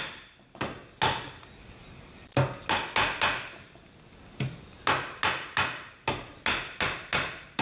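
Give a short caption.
Mallet tapping a cocobolo rosewood frame to seat its joints during assembly: many sharp wooden knocks, often in quick runs of several taps, with short pauses between runs.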